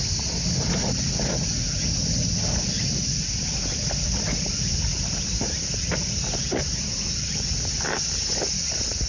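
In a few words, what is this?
insects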